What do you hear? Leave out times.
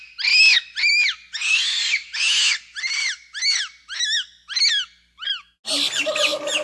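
Tiger giving three deep, rough roars.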